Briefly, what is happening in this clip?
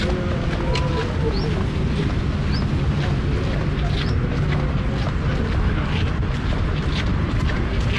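Wind buffeting a handheld camera's microphone with an uneven low rumble while walking outdoors, with many short high chirps from small birds scattered throughout.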